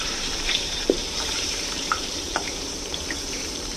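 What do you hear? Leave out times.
Eggplant halves frying in hot mustard oil in an aluminium kadai, a steady sizzle.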